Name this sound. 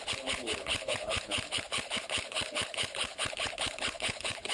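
airsoft gun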